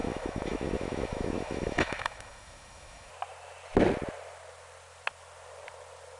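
Small mortar firing: a sharp bang about one and a half seconds in and a louder bang about two seconds later, after a steady rushing noise that stops at the first bang.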